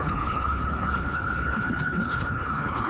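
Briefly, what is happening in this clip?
A siren wailing over loud street noise.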